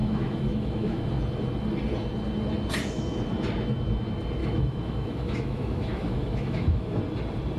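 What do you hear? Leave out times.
Ride noise heard inside a moving 2008 Stadler diesel commuter train: a steady low rumble of engine and wheels on the rails, with scattered clicks from the running gear.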